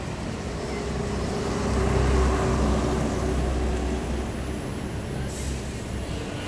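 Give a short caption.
Vintage Routemaster double-decker bus driving past close by.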